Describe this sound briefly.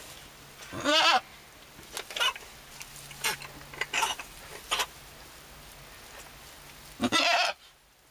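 Goat bleating with a wavering voice.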